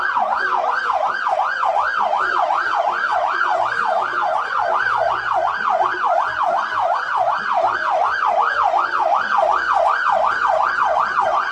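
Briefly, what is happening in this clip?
Siren in a fast yelp, its pitch rising and falling quickly and evenly without a break.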